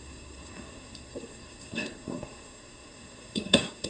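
A fork clicking and scraping faintly on a plate while cutting a piece of fish, with a few louder clinks near the end.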